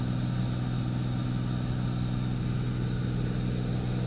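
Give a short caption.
Light aircraft's engine and propeller droning steadily in cruise flight.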